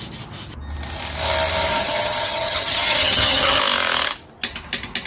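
A handheld power tool runs steadily for about three and a half seconds and winds down, then a ratchet clicks rapidly several times while clutch pressure-plate bolts are run down on the flywheel.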